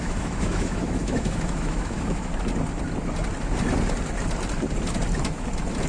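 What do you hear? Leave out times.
A motor vehicle driving on a rough gravel road: the engine runs under a steady din of tyre noise, with many knocks and rattles from the bumpy surface.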